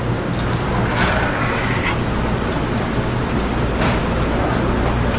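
Steady water-like hiss, like rain or running water, with a low hum beneath it; a brief higher-pitched sound rises out of it about a second in, and a short sharp tap comes about four seconds in.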